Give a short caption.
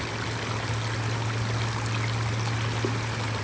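Shallow stream running over rocks and clay, a steady rush and trickle of water.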